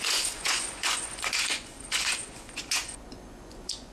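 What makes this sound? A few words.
pepper mill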